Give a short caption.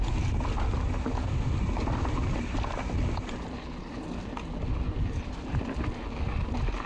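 Wind rumbling on the microphone of a mountain bike ride along a dirt cross-country trail, with scattered clicks and knocks from the bike over the rough ground.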